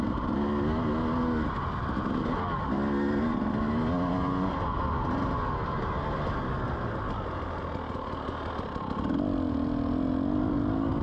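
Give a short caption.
KTM 300 two-stroke enduro bike engine under way on a dirt track, its revs climbing and dropping again and again as the rider works the throttle.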